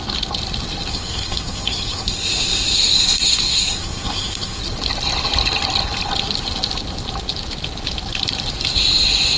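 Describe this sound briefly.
Scuba diver breathing through a regulator underwater.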